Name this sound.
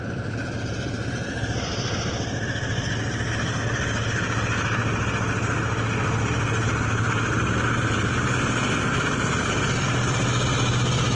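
diesel locomotive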